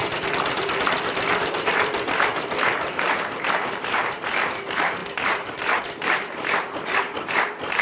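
Game-show prize wheel spinning, its pointer clicking over the pegs, fast at first and slowing steadily until it stops near the end.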